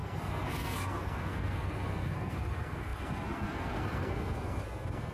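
The engine of an old 1999 Volvo city bus idling at a stop, a steady low hum, with a short hiss about half a second in.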